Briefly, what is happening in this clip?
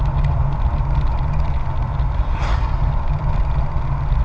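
Steady motorcycle riding noise: heavy wind rumble on the microphone over the drone of the engine.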